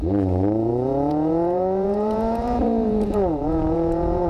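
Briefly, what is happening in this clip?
Mazda MX-5 ND2's four-cylinder exhaust through a Goodwin Racing Roadsterport race muffler, heard from right under the car.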